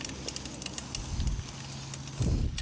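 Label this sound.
engine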